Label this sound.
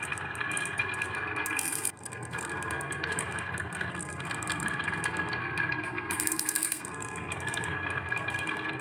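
marble run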